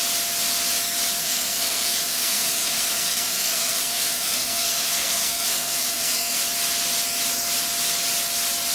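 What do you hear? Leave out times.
Steady hiss of a hall's room tone, with a constant faint mid-pitched tone running under it and nothing else changing.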